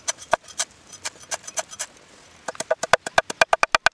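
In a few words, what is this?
knife chopping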